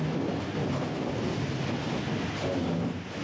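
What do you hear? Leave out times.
Continuous shuffling, rustling and creaking of people moving to kneel for prayer, with some low murmuring.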